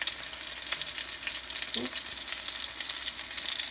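Halibut fillets shallow-frying in oil and melting butter in a stainless steel pan: a steady sizzle with many small pops and sputters.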